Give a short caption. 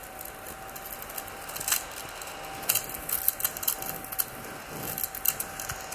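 Emoji Crumby battery-powered 12,000 RPM mini vacuum running with a steady whine, moved over fabric upholstery. Bursts of crackling clicks come again and again as cracker crumbs are picked up.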